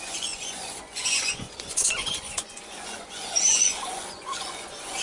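Small paint roller rolling wet white primer filler over the plywood of a speaker box: faint, repeated sticky crackling strokes with small squeaks, about one a second. A sharp click about two seconds in.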